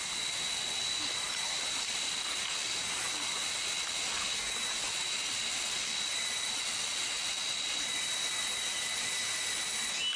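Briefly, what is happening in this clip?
Tropical forest insect chorus: a steady high hissing buzz with a thin whining tone, swelling and fading in waves.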